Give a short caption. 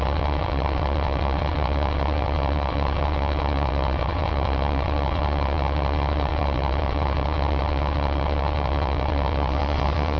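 Caterpillar C13 inline-six diesel engine running steadily at one speed.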